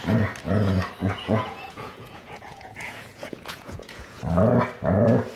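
Dogs play-fighting, growling in quick short bursts, with a lull of a couple of seconds in the middle before the growling starts again.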